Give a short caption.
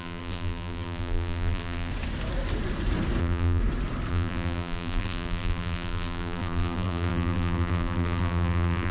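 Wind rushing over the microphone of a moving bicycle, over general street traffic noise.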